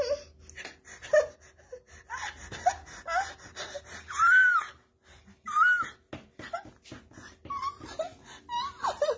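A woman crying out in pain: gasps, whimpers and short high wails that rise and fall, broken by sharp breaths.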